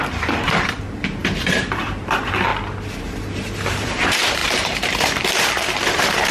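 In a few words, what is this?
packaging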